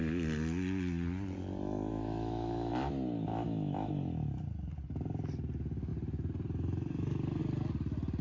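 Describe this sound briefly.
Motocross dirt bike engines.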